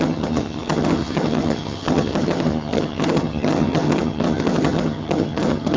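Dense barrage of aerial firework shells bursting, many sharp bangs several a second, one after another.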